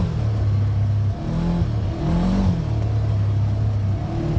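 Vehicle engine running steadily while driving, its pitch briefly rising and falling a few times.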